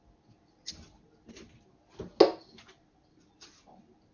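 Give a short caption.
Darts play: a string of short, sharp taps and light metallic clinks at uneven intervals.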